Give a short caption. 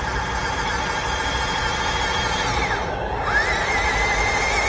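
1/16-scale RC Ural-4320 military truck running on its Arduino diesel engine sound simulator through a small speaker, mixed with the whine of its electric drive motor and gearbox. Pitch rises and falls with the throttle.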